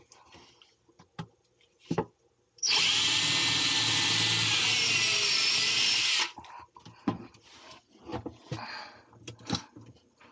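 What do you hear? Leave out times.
DeWalt cordless drill/driver driving screws into wood.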